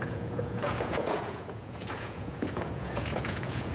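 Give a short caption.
Irregular knocks and clicks: a desk telephone handset being hung up and footsteps on a hard office floor.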